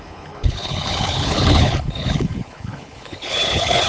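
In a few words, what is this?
power drill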